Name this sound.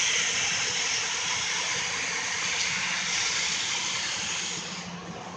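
steam locomotive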